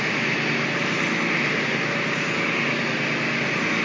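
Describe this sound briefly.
Kubota B26's 1.1-litre three-cylinder diesel running steadily at throttle.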